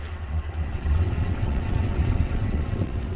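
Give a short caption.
A car driving slowly: a steady low rumble of engine and road noise.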